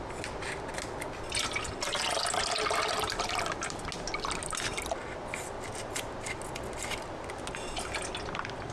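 Milk pouring from a plastic packet into a steel pot, louder from about two to five seconds in, with a few sharp clicks from scissors snipping the packet open and the packet being handled.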